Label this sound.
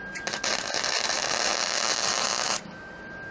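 welder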